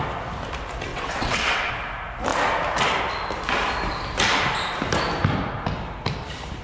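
Ball hockey play in a large gym: several sharp knocks of sticks and the ball on the hard floor and goal, over a steady echoing din of the game.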